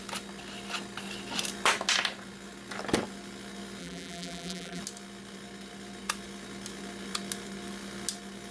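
Scattered light clicks and taps of a metal driver bit being worked with pliers and handled, over a steady low hum.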